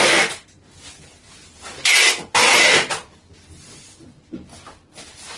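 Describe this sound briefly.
Black bubble wrap and a white plastic sheet crinkling and rustling as they are folded and laid over a boxed item, in about a dozen short bursts with quieter gaps between them.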